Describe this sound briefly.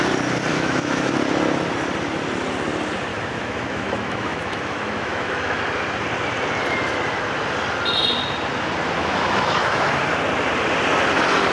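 Street traffic heard while moving slowly: motorbike engines running and passing, over a steady haze of road and wind noise.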